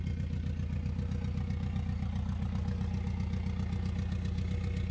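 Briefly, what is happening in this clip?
Turbocharged GM Ecotec four-cylinder engine idling steadily.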